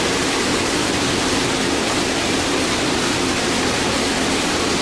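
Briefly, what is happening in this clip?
Clausing 5902 variable-speed lathe running, with a faint steady whine over a loud rushing noise.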